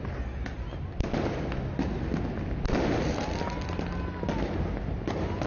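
Fireworks and firecrackers going off across the city: a rapid scatter of pops and bangs, with two louder blasts about a second and two and a half seconds in, over a continuous din.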